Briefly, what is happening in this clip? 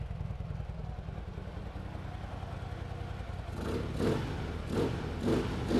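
2014 Harley-Davidson Street Glide's air-cooled V-twin idling through Screamin' Eagle fishtail exhaust pipes, just after starting.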